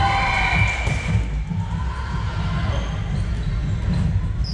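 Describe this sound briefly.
Indoor volleyball play on a hardwood court in a large echoing hall.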